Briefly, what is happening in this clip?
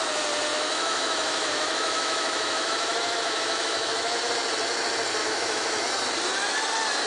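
Ryobi 40-volt brushless cordless chainsaw cutting through a thick log, the chain tearing wood over a steady electric motor whine that wavers in pitch as the load changes.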